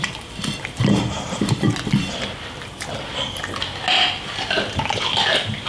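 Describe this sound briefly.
An American Staffordshire terrier crunching and chewing a raw carrot.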